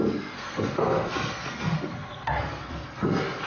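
A door being pushed shut near the start, followed by slow, evenly spaced footsteps on a hard floor, about one step every three quarters of a second.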